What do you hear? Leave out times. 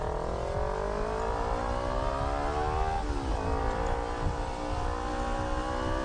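Motorcycle engine accelerating under way.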